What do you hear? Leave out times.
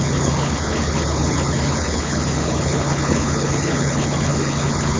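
Cook's Saw MP-32 thin-kerf bandsaw mill sawing through a log: its engine runs steadily under load while the band blade makes a continuous hiss of cutting.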